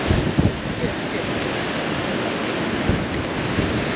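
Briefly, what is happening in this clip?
Strong wind blowing over the microphone: a steady rushing with occasional low buffeting thumps from gusts.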